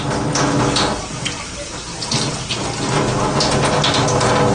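Kitchen tap running in a thin stream into a stainless steel sink, with irregular splashes as hands rinse and clean a piece of meat under the water.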